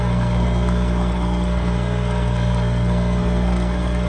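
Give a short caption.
Electric bench buffer running with a steady hum as its buffing wheel polishes a polymer pistol frame.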